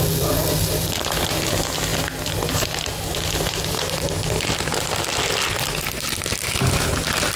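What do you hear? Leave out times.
Plastic instant-noodle packet crinkling and rustling as it is handled.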